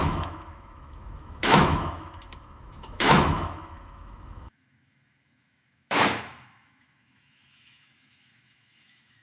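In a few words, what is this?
pistol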